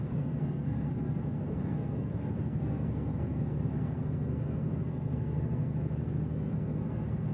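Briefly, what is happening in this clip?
Running sound inside a JR Central KiHa 75 diesel railcar under way: the diesel engine's steady drone over the rumble of wheels on rail.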